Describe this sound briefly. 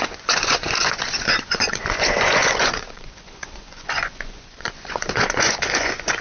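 Thin plastic bag crinkling and rustling in the hands in several soft bursts as the cake stand's hardware is unwrapped from it.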